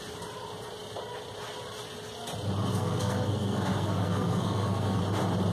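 A steady low machine hum that cuts out suddenly at the start, leaving quieter room sound, and comes back abruptly a little under two and a half seconds in.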